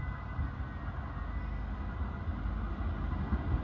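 Low, distant rumble of an approaching LINT diesel multiple unit, growing slowly louder as it nears the station.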